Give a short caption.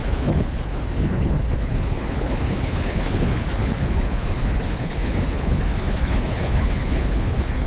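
Strong wind buffeting the microphone over the rumble of heavy surf breaking, steady throughout with a couple of brief lulls.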